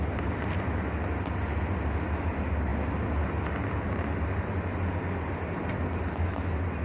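Steady cabin noise of a vehicle driving at speed on a highway, heard through the closed window: a constant low rumble with tyre and wind hiss over it and a few light ticks.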